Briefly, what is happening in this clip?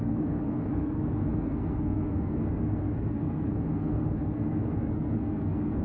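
A docked cruise ship's machinery humming steadily: a low rumble with several held tones over it, even in level.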